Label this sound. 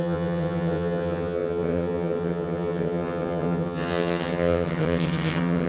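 jet ski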